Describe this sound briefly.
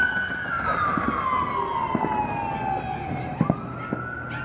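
Emergency vehicle siren in a slow wail.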